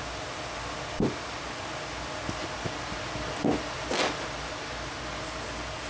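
Pet skunk's defensive warning display: a dull thump about a second in, then a sharper thump near the middle, followed at once by a short hiss-like huff.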